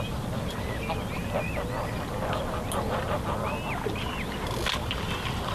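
Waterfowl calling on the reservoir: a short pulsed call just after the start, then thin rising and falling bird calls scattered through, over a steady low background. A single sharp click about five seconds in is the loudest sound.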